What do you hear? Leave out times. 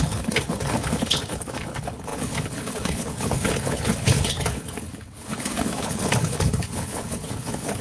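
Charcoal pouring from a bag into a metal chimney starter.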